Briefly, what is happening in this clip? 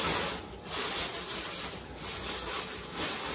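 Clear plastic bag wrapping rustling and crinkling as it is handled around a large bust, in uneven bursts.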